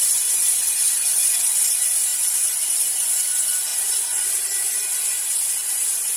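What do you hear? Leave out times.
Horizontal band sawmill blade cutting lengthwise through a large log: a steady high hiss of sawing.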